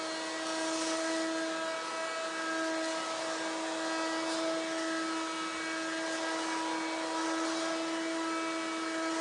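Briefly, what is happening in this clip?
Hoover Quik Broom S2141 stick vacuum running, a stupidly loud, steady pitched whine with a stack of overtones and scattered faint ticks over it. The owner puts the noise down to shipping damage: either the motor knocked out of balance or a busted fan.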